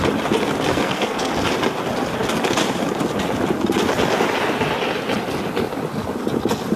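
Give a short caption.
Steady crunching and scraping of footsteps over crusted snow on lake ice, thick with small irregular clicks and a few sharper ticks.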